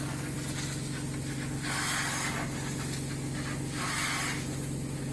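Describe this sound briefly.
Truck-mounted upholstery extraction tool working over microfiber fabric: a steady low hum from the extraction unit, with a spraying and sucking hiss that swells and drops in repeated strokes as the tool is drawn across the fabric.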